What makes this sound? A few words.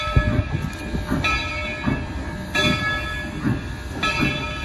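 locomotive bell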